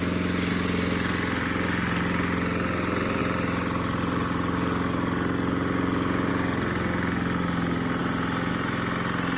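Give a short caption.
Lawn mower's small gas engine running at a steady speed.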